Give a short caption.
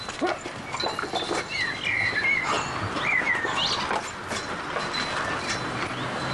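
Small birds chirping in short, repeated calls, over a steady hiss with scattered clicks and knocks.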